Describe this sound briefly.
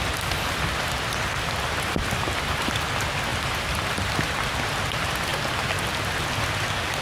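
Steady rain falling on stones, leaves and puddles, with many small scattered drop ticks.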